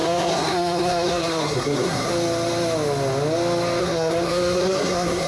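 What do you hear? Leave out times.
A small engine running continuously, its pitch wavering and dropping sharply several times before picking back up.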